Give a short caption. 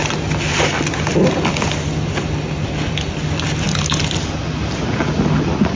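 Bleach solution splashing and dripping as it is worked by hand.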